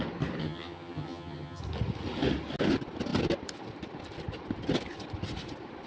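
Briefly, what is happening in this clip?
Scissors slitting the packing tape on a long cardboard box, with irregular scrapes, crinkles and sharp clicks of the tape and cardboard being handled.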